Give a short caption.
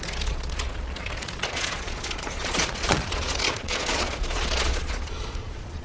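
Papers rustling and crinkling as they are handled and shuffled on a desk.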